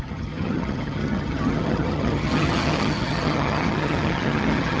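Narrow-gauge diesel railcar running close past, a steady rumble of engine and wheels that swells over the first second or two and then holds.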